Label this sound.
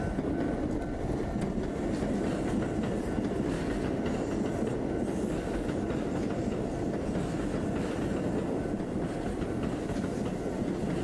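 level crossing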